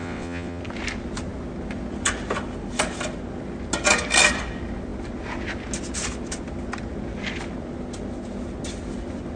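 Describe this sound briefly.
Bricklaying work: a steel trowel and bricks clinking, tapping and scraping against brick and mortar as a cut brick is bedded into place, in scattered irregular strokes over a steady low hum.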